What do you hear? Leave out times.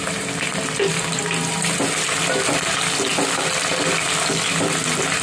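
Sliced onions and green chillies sizzling in hot oil in a steel pot: a steady frying hiss with scattered small pops and crackles.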